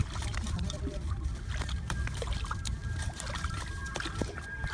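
Muddy paddy water sloshing and trickling, with scattered small clicks and two sharp clicks about two seconds apart. A faint steady high tone runs through the second half.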